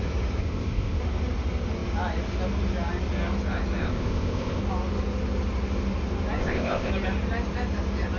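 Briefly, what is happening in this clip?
Steady low mechanical hum and rumble, with faint indistinct voices over it.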